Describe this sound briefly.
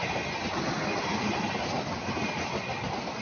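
Bangladesh Railway intercity passenger carriages passing close by: steady rumble and clatter of wheels on the rails.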